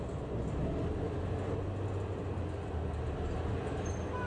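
DSA-class diesel shunting locomotive approaching slowly, its engine running in a steady low drone with the rumble of its wheels on the rails. Near the end a brief high-pitched squeal sounds.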